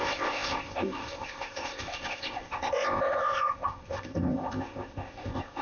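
A rooster calls once, a held call of about a second near the middle, with faint scattered sounds around it.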